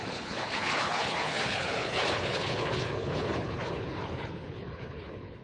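Jet aircraft engines at takeoff power: a loud rushing noise that swells about a second in and fades away near the end.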